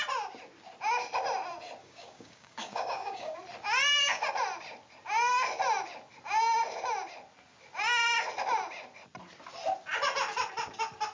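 A toddler crying: a run of short, high-pitched wails, one after another.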